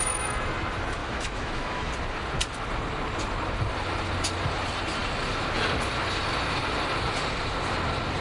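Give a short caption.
A queue of cars idling and creeping along inside a concrete parking garage: a steady low engine hum with road noise, and a few light clicks.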